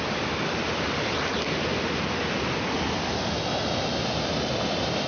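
Water pouring steadily over a low stone mill-dam spillway, a constant rushing hiss.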